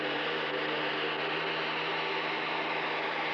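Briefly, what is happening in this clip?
Pulling tractor's engine running hard and steady under load while it drags a weight-transfer sled.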